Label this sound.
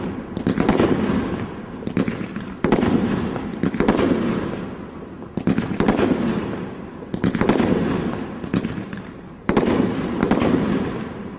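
firework barrage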